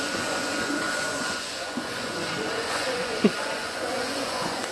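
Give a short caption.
Electric hand dryer running steadily in the toilets, whirring with a faint whine.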